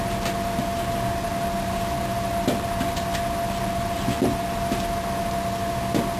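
Steady faint hum of room tone, broken by three short soft thumps, the loudest near the middle, as a Savannah kitten leaps after a feather toy and lands on the carpet.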